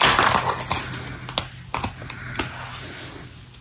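A tarot deck being shuffled and handled by hand: a quick run of card clicks and flicks in the first second, then a few scattered taps, getting quieter toward the end.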